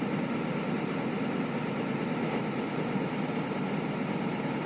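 Hino 500 truck's inline-six diesel engine running steadily at a raised idle of about 1,000 rpm, heard from inside the cab, while its air compressor refills air tanks that had been completely empty.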